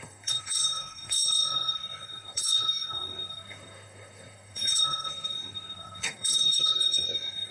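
Small metal hand bell rung in quick shakes, in two bursts of several strikes with a pause between them; each strike leaves a high, clear ringing tone.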